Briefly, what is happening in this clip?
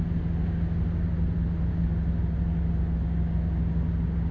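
Steady low rumble of idling diesel truck engines.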